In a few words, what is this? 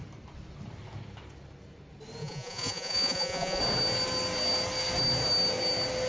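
electric motor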